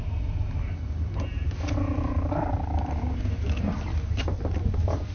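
Pomeranian-cross-Yorkie puppies scuffling about on a blanket and newspaper, with scattered small clicks and rustles. About two seconds in comes a short pitched puppy vocal sound lasting about a second. A steady low rumble runs underneath.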